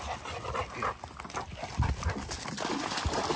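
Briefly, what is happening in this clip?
A dog splashing about in lake water, with a dog's own noises mixed in; scattered short splashes and knocks.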